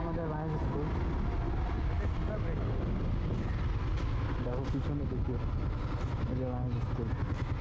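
Motorcycle ride heard from the bike itself: a steady engine and road rumble with heavy wind noise on the on-board microphone.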